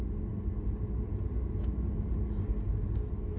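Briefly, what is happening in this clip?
Boeing 737 MAX 8 taxiing, heard from inside the cabin: its CFM LEAP-1B turbofans at taxi power give a steady low rumble with a constant hum, and a few faint clicks sound over it.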